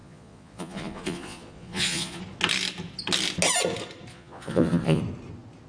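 Hand ratchet wrench clicking in several short runs, starting about half a second in, as bolts are wound into the threaded holes of a rear brake drum to push it off the hub.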